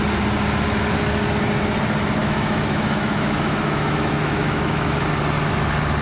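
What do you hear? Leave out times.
Reconditioned Tata six-cylinder diesel engine of a 62 kVA generator set running steadily.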